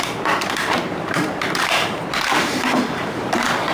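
Clear plastic blister packaging crackling and snapping as a small portable speaker is pried out of its tray by hand: a quick, irregular run of crisp clicks and crinkles.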